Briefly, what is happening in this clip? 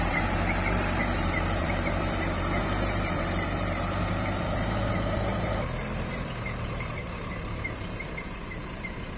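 Bull backhoe loader's diesel engine running as the machine drives and works.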